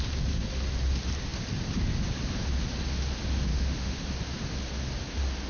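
Wind buffeting an outdoor microphone: a low rumble that swells and drops in gusts over a steady hiss.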